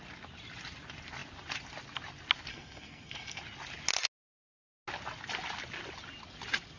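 Shallow water sloshing and trickling, with scattered small splashes and clicks. Just past the middle the sound cuts to total silence for under a second, then picks up again.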